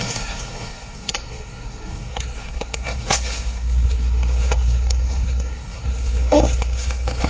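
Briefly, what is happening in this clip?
Fabric rustling and strap handling as a packed buttpack's flap is closed and its top strap pulled and fastened.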